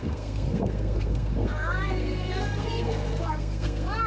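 Voices of people talking nearby, not close to the microphone, starting about halfway through, over a steady low rumble. A single knock about a second in.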